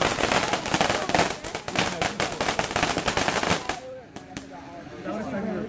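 Crackling ground firework going off as a rapid, dense string of sharp pops that stops suddenly about four seconds in, followed by a couple of last single pops. Voices come in near the end.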